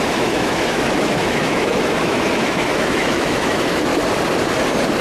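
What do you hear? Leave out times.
Shallow rocky creek flowing steadily over stones.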